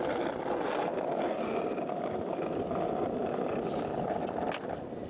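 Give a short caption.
Skateboard wheels rolling steadily over a concrete sidewalk.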